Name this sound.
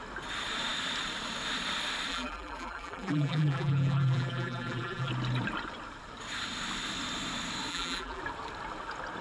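scuba regulator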